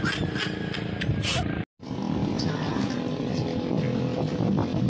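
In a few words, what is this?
laughter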